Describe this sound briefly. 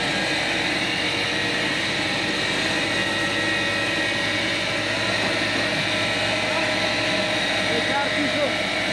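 Electric stone-cutting bridge saw with a water-cooled circular blade running steadily.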